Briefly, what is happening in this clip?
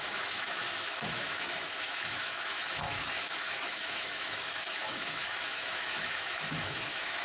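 Arborio rice and leeks sizzling in a frying pan of stock on a gas hob while being stirred with a wooden spoon, the stock being cooked into a risotto. The sizzle slowly grows quieter, with a few soft knocks of the spoon against the pan.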